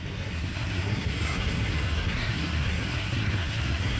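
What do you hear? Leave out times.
Outdoor background noise.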